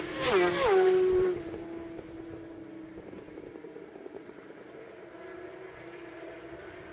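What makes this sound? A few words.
motorcycle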